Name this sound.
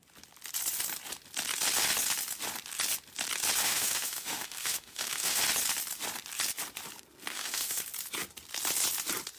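slime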